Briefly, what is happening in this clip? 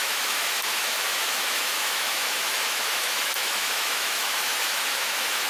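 Steady, even rushing of running river water, with a few faint sharp crackles from the dying wood fire.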